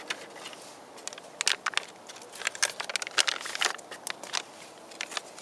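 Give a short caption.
MRE ration packaging crinkling and rustling as the pouches are handled: plastic and foil meal packets and the brown meal bag, with irregular sharp crackles.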